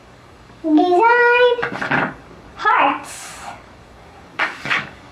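A young girl's voice in short, half-spoken phrases, too unclear to make out, with a brief sharp handling noise about four and a half seconds in.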